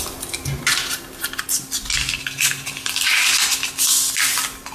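Sealed paper-and-plastic test-card pouch being torn open along its edge and handled, then the card slid out: a run of short crinkling, tearing rustles, louder past the middle.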